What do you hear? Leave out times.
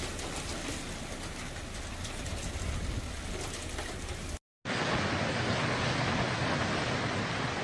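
Hail and heavy rain pelting down: a dense, steady hiss of countless small hits.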